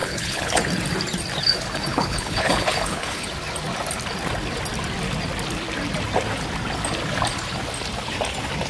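Water splashing and trickling as dogs wade through a shallow stream, with scattered short splashes.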